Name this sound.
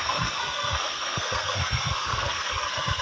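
background noise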